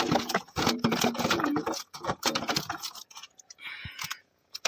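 Clattering on the woven bamboo floor of a coracle as fishing gear and line are handled: a quick run of light clicks and rattles for about three seconds, then a few scattered knocks and a brief rustle.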